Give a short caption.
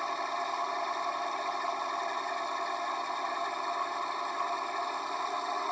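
Diesel engine sound from the onboard sound decoder of a brass Gauge 1 V 160 pre-series model locomotive, played in load mode through the model's speaker.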